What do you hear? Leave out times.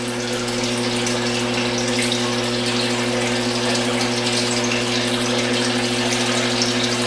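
Steady machine hum from the CNC milling machine standing by after the cut.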